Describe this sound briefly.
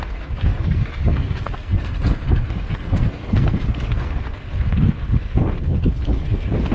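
Mountain bike riding down a rough, leaf-covered dirt trail: wind buffeting the microphone in a steady low rumble, tyres rolling over leaves and dirt, and frequent knocks and rattles as the bike hits roots and rocks.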